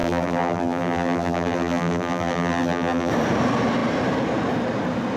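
Tokyo Metro Tozai Line 05 series chopper-control train pulling out, its motors and wheels running with faint high whining tones that drift in pitch, fading down near the end.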